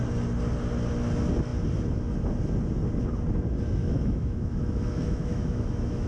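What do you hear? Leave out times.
Motorbike riding along with its engine running under heavy wind buffeting on the microphone.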